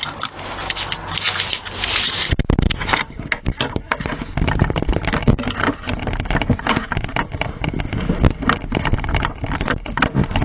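Irregular crackles, scrapes and knocks from someone moving through a cramped, debris-strewn room with the camera in hand, with heavier thumps about two and a half seconds in. It goes briefly quiet near the end.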